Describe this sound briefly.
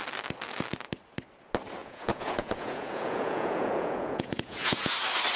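Fireworks display: many sharp bangs of bursting shells over a dense crackling hiss.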